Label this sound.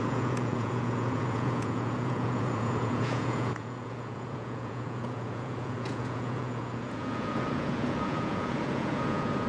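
truck engine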